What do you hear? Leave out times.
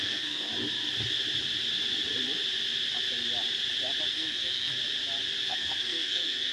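A steady, high-pitched drone of insects that holds unbroken throughout.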